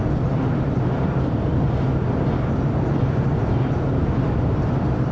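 Empty grain leg (bucket elevator) running unloaded at slow inspection speed, about 14% of full speed under the soft starter: a steady mechanical rumble with a constant low hum from its 75 HP drive motor.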